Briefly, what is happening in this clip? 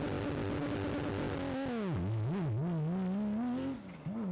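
Rally cars driven flat out, one after another, engines revving up and dropping through gear changes and lift-offs, among them a Porsche 911 GT3's flat-six.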